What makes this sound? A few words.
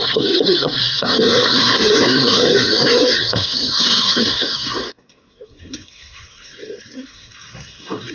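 frying pan sizzle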